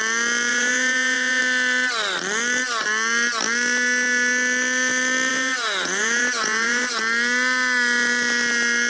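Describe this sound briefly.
Large two-stroke Stihl chainsaw at full throttle ripping lengthwise through a log in a freehand milling cut.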